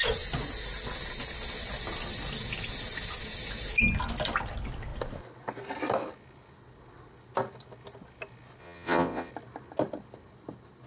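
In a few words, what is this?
water tap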